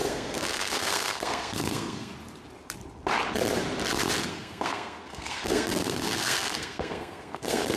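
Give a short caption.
Vuurwerkmania Tournament Box fireworks cake firing shot after shot.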